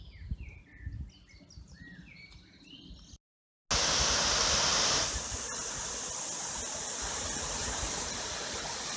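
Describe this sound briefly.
Small birds chirping.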